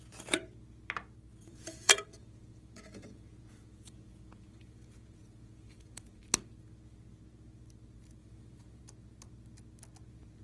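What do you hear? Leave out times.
Small plastic jars, lids and a trinket box clicking and tapping as they are handled, a few sharp taps spread apart.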